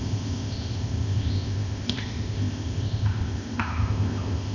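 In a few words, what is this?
grass trimmer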